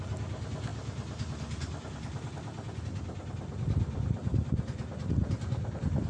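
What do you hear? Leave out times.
Fishing boat's engine idling steadily.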